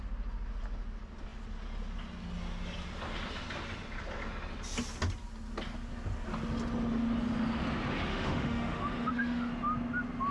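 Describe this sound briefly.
Bin lorry's diesel engine running as the truck drives slowly, heard from inside the cab.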